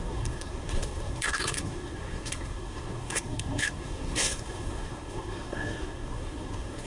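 An egg being cracked into a plastic jug and its shell pulled apart: a few faint, separate clicks and light cracks spread over several seconds, with a small cluster of them just under one and a half seconds in.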